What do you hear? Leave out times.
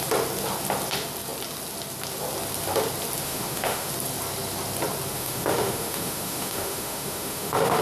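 Chopped onion and garlic sizzling in hot oil in a nonstick wok, frying toward golden brown.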